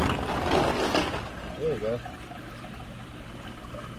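A gem-mining screen of sand and gravel being shaken in water: a rattling, sloshing wash for about the first second and a half. After it, a steady trickle of running water.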